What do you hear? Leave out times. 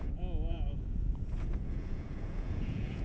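Wind rumbling over the camera microphone as a tandem paraglider launches off the snow and becomes airborne.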